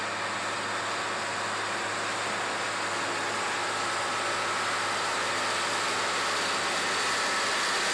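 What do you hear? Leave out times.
John Deere 4960's turbocharged six-cylinder diesel running hard under load as it pulls a weight-transfer sled.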